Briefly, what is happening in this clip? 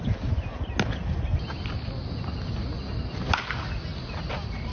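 A baseball bat hitting a pitched ball in batting practice.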